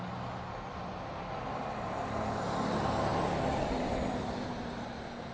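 Box ambulance driving past on the street, its engine and tyre noise swelling to a peak about three seconds in, then fading as it moves away.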